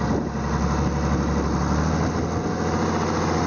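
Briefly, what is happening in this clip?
John Deere 4020's 6.6-litre six-cylinder diesel engine running steadily. Its low tone drops and comes back up a couple of times.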